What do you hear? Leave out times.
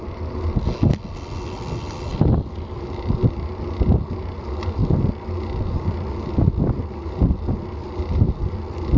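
Wind rushing over the action camera's microphone and tyre noise from a road bicycle riding at about 15 mph, broken by frequent short knocks and rattles as the bike goes over bumps in the road.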